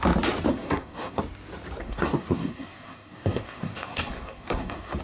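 A cloth rubbing and wiping over the plastic casing of an Electrolux 502 vacuum, buffing off polish residue. The strokes are irregular, with a few light knocks and ticks as the cloth and hand move over the body.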